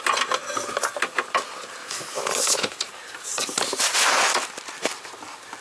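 Hands working wiring and a vacuum hose into a tight spot: scattered light clicks, taps and rustles, with no steady running sound.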